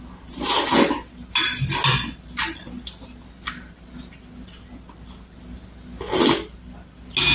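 A person slurping noodles and broth, with short noisy slurps about half a second in, about one and a half seconds in and again before the end, and quiet wet mouth clicks and chewing between them; the loudest slurp comes near the end.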